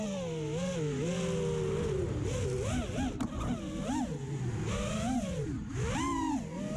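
FPV freestyle quadcopter's brushless motors and propellers whining, the pitch swooping up and down again and again with the throttle, over a steady hiss.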